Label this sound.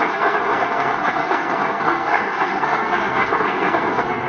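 crowd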